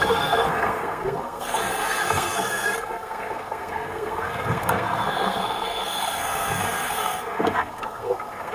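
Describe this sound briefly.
Scuba diver breathing through a regulator underwater.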